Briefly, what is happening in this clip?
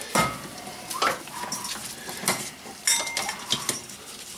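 Small glass paint jar and plastic craft-paint bottles clinking and knocking as they are handled and set down on a workbench: irregular clicks and taps.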